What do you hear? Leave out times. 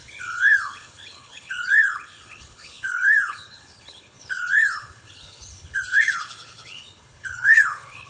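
A bird chirping over and over.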